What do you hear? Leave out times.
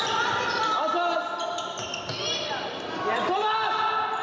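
A handball bouncing on a wooden sports-hall floor during play, echoing in the large hall, under steady shouting and calling from players and coaches.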